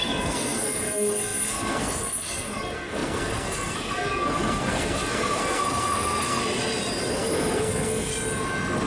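Intermodal freight train of double-stack container well cars rolling past close by: a steady, loud rumble and rattle of steel wheels on rail, with wheel squeal at several pitches that comes and goes.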